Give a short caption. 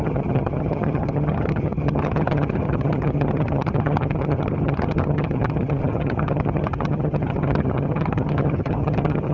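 Motorcycle running at road speed, its engine mixed with heavy wind rush on the microphone.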